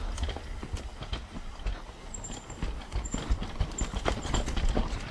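Mountain bike riding down a dirt singletrack, picked up by a camera on the bike or rider. The bike rattles and knocks in many quick, irregular clicks as it runs over roots and rocks, over a low rumble of tyres and air.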